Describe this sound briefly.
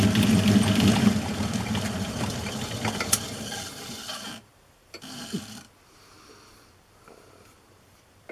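Metal lathe running with a steady motor hum while an abrasive sheet is held against the spinning workpiece to take off burrs.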